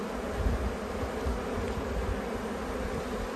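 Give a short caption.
Honeybees buzzing steadily in a mass around an opened Langstroth hive.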